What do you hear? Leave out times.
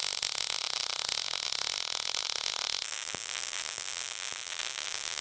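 MIG welding arc burning continuously, a steady crackling hiss, with the welder set too cold: too low a wire speed.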